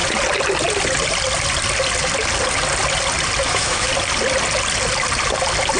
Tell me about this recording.
stereo recording (AT8022, Tascam DR40) of the spot where a stream flows into the sea. wave lapping on the rocks on the right channel, stream sounds on the left.